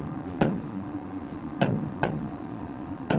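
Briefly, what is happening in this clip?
Pen tapping and rubbing on the glass screen of an interactive whiteboard as words are written: irregular short taps and faint scratches, over a faint steady hum.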